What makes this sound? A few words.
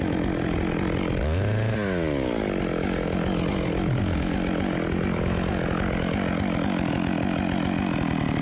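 chainsaw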